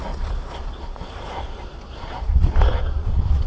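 Footsteps crunching on gravel and dry fallen leaves, with a low rumble on the microphone of a handheld action camera in the second half.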